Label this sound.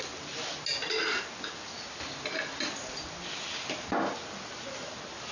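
glass jar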